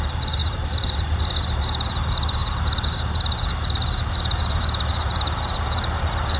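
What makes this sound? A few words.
cricket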